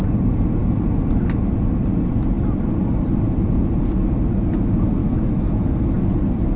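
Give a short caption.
Airbus A330-300 cabin noise during descent on approach: the steady low rumble of airflow and the turbofan engines heard from a window seat over the wing, with a faint steady whine above it.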